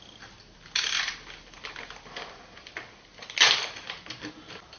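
Handling noise from a plastic-bagged bundle of carbon fiber rods: light rustling and small clicks as the rods shift against each other. Two louder short rattles come about a second in and again just after three and a half seconds.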